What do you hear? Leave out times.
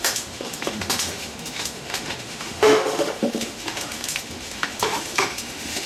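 Pot of afang soup simmering with a steady sizzling hiss, while a metal spoon stirring it clinks and scrapes against the pot in short sharp knocks.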